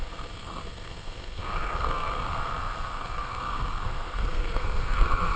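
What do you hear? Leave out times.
Radio-controlled speedboat's motor whining at speed, its pitch rising and falling as it runs and turns on the water.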